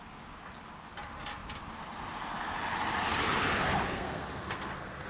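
A road vehicle passing by: its noise swells to a peak about four seconds in, then fades.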